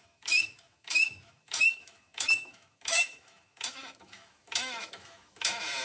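Hydraulic floor jack being pumped by its handle to raise a pickup truck: six even strokes about two-thirds of a second apart, each with a short squeak. Two longer, scraping-like sounds follow near the end.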